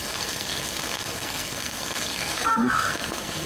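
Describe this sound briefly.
Duck and green onions sizzling steadily on a hot grill plate.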